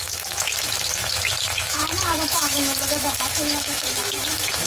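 Chopped onion frying in hot mustard oil in a kadai, a steady crackling sizzle.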